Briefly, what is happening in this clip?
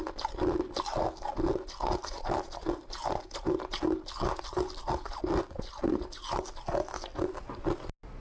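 Close-up crunching and chewing of hard ice cubes in the mouth: rapid, dense crunches.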